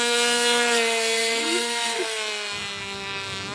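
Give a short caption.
Radio-controlled model biplane's motor and propeller whining, the pitch rising and falling with the throttle.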